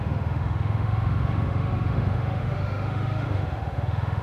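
Motorcycle engine running steadily at a cruise while riding, a low, rapid throb that holds level throughout.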